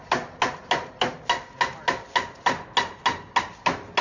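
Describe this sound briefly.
Hammer blows nailing a wooden trim board overhead.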